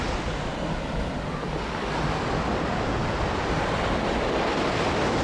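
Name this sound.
ocean waves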